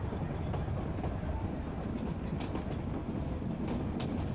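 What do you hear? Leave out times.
Meter gauge passenger train running slowly out of a station: a steady rumble of the coaches on the track, with irregular clacks of the wheels over rail joints.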